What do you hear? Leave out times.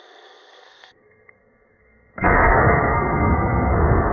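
A 5.56 AR-15 pistol fired.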